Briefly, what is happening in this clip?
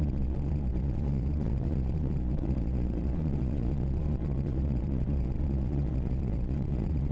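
Steady, low-pitched cabin noise of a jet airliner in flight, the engines and rushing air heard from inside the cabin at a window seat beside the engine, while the plane descends.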